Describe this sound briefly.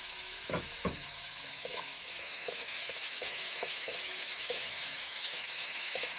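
Sliced onions sizzling in hot oil in a metal kadai, stirred with a metal ladle that scrapes and taps against the pan.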